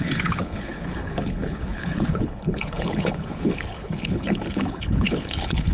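Small waves slapping and lapping against the plastic hull of a sit-on-top fishing kayak, with scattered light knocks and clicks as fishing gear is handled aboard.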